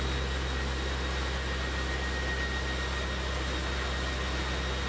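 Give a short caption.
2013 Mini Cooper S John Cooper Works's turbocharged 1.6-litre four-cylinder, running with a tuned ECU and downpipe on a chassis dyno, revving in a full-throttle pull.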